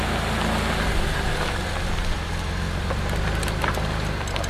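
Ford Ranger FX4 pickup's V6 engine idling steadily, a low even rumble, hitched to its cargo trailer and ready to pull out.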